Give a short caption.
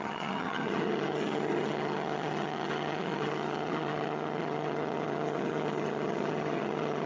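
Locomotive running.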